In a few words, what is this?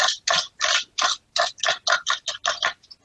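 knife chopping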